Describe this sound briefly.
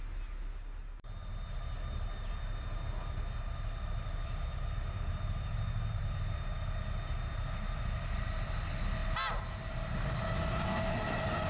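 Train running close by with a steady low rumble.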